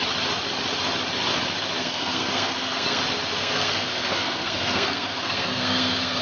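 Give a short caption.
Small stationary diesel engine running steadily, belt-driving a coffee grinder as it mills roasted coffee beans.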